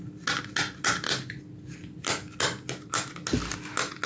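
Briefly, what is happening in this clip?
Pink plastic toy hair dryer clicking as it is worked by hand.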